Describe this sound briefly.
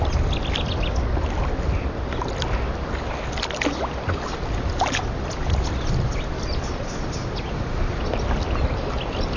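Kayak paddle strokes dipping and splashing, with water sloshing along the hull and a few sharp clicks.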